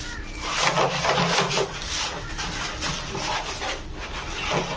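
Black plastic sheet rustling and crinkling as it is wrapped around a bundle of cut bamboo tubes, with the hollow bamboo knocking against each other now and then. The handling is loudest about a second in.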